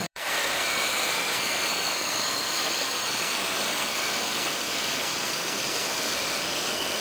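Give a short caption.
Westinghouse J34 turbojet on a test run after an overhaul.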